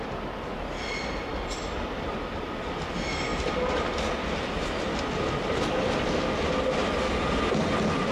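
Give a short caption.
Trains running slowly over station pointwork.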